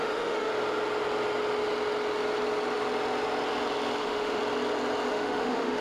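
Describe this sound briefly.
Crawler dozer's diesel engine running loud and steady.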